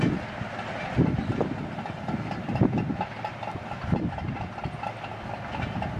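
Caterpillar D8T bulldozer's diesel engine running steadily, with irregular clanking from its steel tracks.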